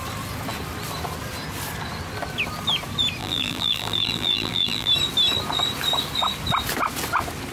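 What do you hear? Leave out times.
Newborn Pekin ducklings peeping.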